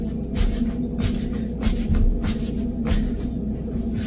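Pizza dough being kneaded by hand on a flour-dusted countertop: dry rubbing and soft pressing strokes, folding and pushing the dough down, about every half second, over a steady low hum.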